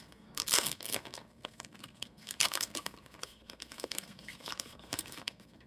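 Foil wrapper of a Yu-Gi-Oh booster pack being torn open by hand, crinkling and tearing in irregular bursts, loudest about a second in and again near the three-second mark.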